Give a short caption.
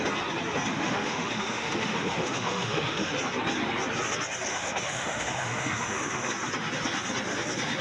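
New Holland tractor's diesel engine running steadily while driving a front-mounted wheat reaper through the crop.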